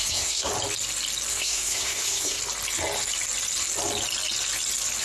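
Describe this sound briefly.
Breaded chicken leg pieces sizzling steadily as they deep-fry in hot oil in a metal kadai, with a few soft knocks as a fork turns the pieces in the pan.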